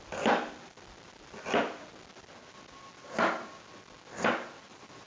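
Chef's knife slicing through fresh red ginger root and knocking onto a plastic cutting board: four separate cuts, each a short sharp knock, spaced about a second or more apart.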